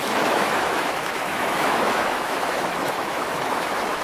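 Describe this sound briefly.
Ocean surf.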